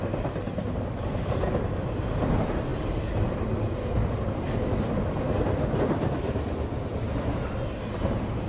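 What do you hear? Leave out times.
A handheld air horn sounds several short blasts.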